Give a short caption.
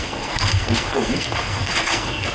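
Footsteps of people walking in sandals on a hard stone path: irregular light steps and scuffs.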